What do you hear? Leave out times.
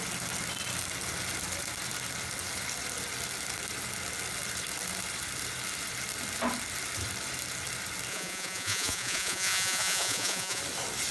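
Onions and spice powder sizzling in hot oil in an aluminium pot, stirred with a wooden spatula that knocks and scrapes against the pot now and then.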